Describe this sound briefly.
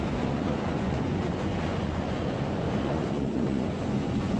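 Passenger coach wheels running over the rails at speed, heard through an open coach window.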